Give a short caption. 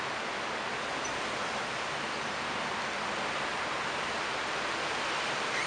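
Leaves of a tree rustling steadily in the wind.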